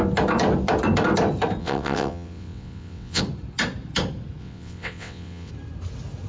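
Hammer blows on metal during repair of a truck's spring hanger and pin: a quick run of about a dozen strikes, then three more spaced strikes about halfway through and a couple of light taps.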